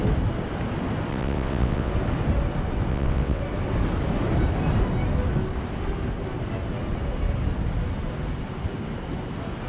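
Whitewater rapids rushing and churning around a kayak as it runs down through them, a loud, steady roar of water close to the boat.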